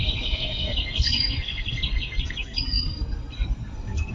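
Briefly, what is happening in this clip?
Songbirds singing.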